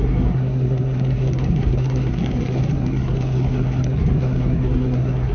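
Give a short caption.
Car driving steadily at highway speed: an even drone of engine and tyre noise with a strong, steady deep hum that does not change.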